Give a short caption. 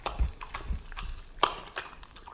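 Italian Greyhound eating raw minced duck dog food from a stainless steel bowl: a continuous run of wet chewing, smacking and gulping, with many small clicks and some soft low knocks throughout.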